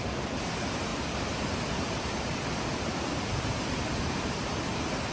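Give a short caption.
Steady rushing of a tall waterfall, an even hiss of falling water.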